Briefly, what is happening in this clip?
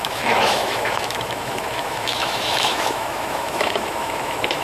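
Irregular clicks, scuffs and scrapes of a climber working up a tree trunk on a rope aider and climbing stick: boots against the bark and steps, with metal harness hardware clinking.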